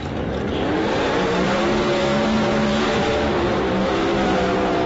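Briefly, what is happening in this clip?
Pro Mod drag car doing a burnout: the engine revs up and holds high while the rear tyres spin.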